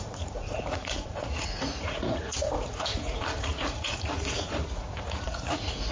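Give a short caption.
Close-up eating sounds of two people eating mutton biryani with their hands.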